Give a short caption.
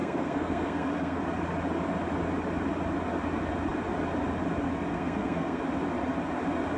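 Steady drone of a King Air 200's twin PT6A turboprop engines and propellers, heard from inside the cabin.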